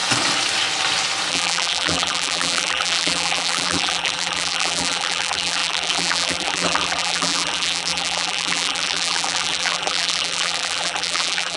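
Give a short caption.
Batter-coated prawns deep-frying in hot oil in a kadhai, stirred with a wire spider strainer: a steady sizzle with scattered sharp clicks and crackles.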